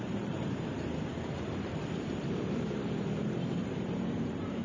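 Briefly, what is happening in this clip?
Steady road-traffic noise from passing vehicles.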